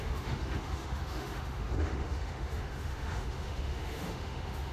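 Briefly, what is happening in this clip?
Train running on the rails: a steady low rumble with scattered clicks.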